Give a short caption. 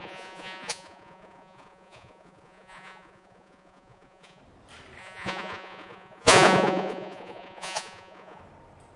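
Rifle shots from an AR-style rifle.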